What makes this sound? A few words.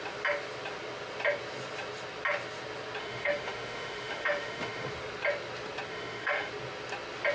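clock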